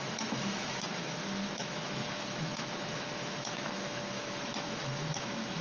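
Computer mouse clicking about ten times at irregular intervals, each a short sharp click, over a faint steady hiss.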